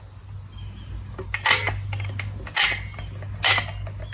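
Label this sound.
squeeze bottle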